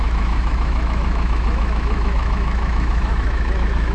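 Heavy engine idling steadily, with no revving or change in pace.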